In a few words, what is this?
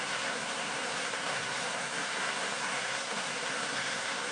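snowmobile engine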